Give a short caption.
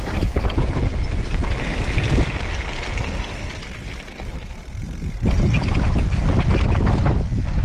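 Mountain bike descending a rough trail.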